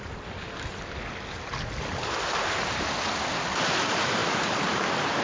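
Waves washing over a rocky shore, with wind rumbling on the microphone. The wash swells about two seconds in and grows louder near four seconds.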